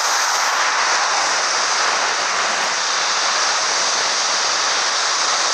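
Steady wind and road rush from a moving vehicle, swelling slightly about half a second in, with no engine note standing out.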